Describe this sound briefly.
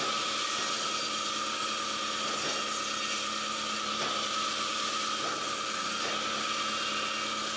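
Band sawmill running steadily, its blade cutting lengthwise through an acacia log, with a constant high whine over the machine's hum.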